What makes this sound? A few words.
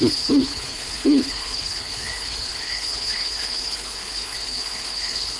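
owl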